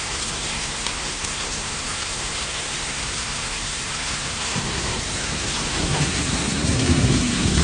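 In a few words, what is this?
rain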